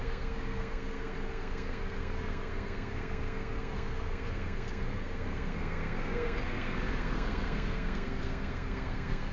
Changhua, Taiwan - Intersection
Traffic Noise, In front of convenience stores, Zoom H4n + Soundman OKM II